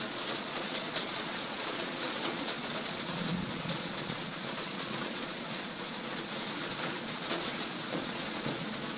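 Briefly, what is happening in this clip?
Heavy rain falling steadily on a glazed roof: a dense, even hiss with scattered sharper drop taps.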